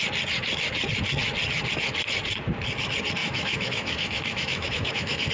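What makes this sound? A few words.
wire brush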